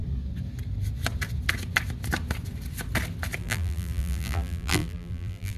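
A deck of illustrated oracle cards being shuffled and handled by hand: a steady run of soft, quick card clicks, with a louder snap about five seconds in as a card is laid on the table, and a sharp click near the end.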